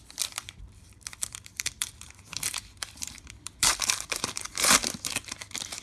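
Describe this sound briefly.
Foil trading-card pack crinkling as it is pulled from the cardboard box and torn open.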